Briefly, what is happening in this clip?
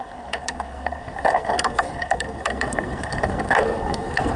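Trek 4900 mountain bike rolling down a gravel road, heard from a handlebar-mounted camera.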